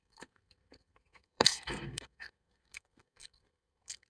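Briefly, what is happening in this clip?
Close-miked mouth sounds of eating chowmein noodles with soya chunks: wet chewing and lip smacks come as many short sharp clicks.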